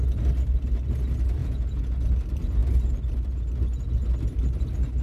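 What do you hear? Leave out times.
Steady low rumble of a vehicle in motion, its engine and running noise heard from inside.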